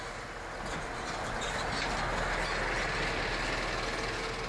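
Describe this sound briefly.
Golf cart driving along a road.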